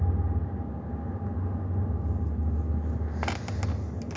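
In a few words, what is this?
train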